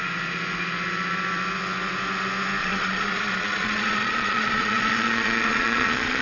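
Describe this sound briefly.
Snowmobile engine running at trail-cruising speed, close up from the sled itself.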